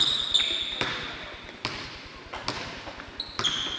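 Basketball bouncing on a hardwood gym floor, a sharp thud about once a second, with high rubber sneaker squeaks on the court near the start and again near the end.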